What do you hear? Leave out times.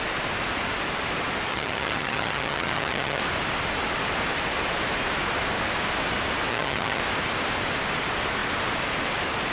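Waterfall: a steady, unbroken rush of falling water, an even hiss with no breaks or changes.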